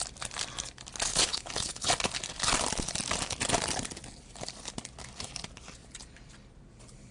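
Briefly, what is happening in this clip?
Foil wrapper of a 2014 Platinum football trading card pack being torn open and crinkled by hand.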